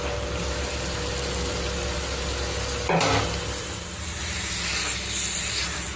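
Marinated chicken pieces sizzling in a wok of fried onions while a spatula stirs them. The spatula clatters loudly against the pan about three seconds in, and there is a short click near the end.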